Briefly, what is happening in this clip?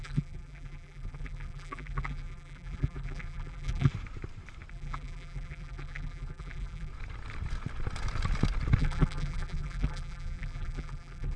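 Mountain bike rolling fast over a dirt singletrack.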